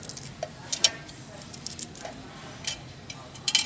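Loose coins clinking and clicking as a hand rummages through the metal reject tray of a Coinstar coin-counting kiosk: scattered sharp clinks, the loudest about half a second in and a pair near the end, over a steady low hum.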